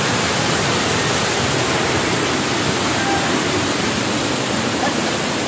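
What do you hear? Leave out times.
Waterfall water rushing in a steady, even hiss.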